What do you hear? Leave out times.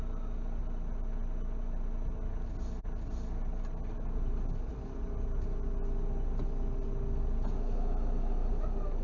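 Semi truck's diesel engine idling steadily, heard from inside the cab as a loud, low drone.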